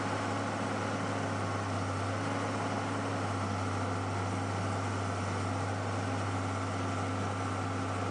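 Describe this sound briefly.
Al-Jon 400 logger baler's Cummins four-cylinder diesel engine running steadily while the machine works.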